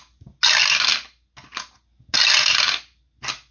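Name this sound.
dice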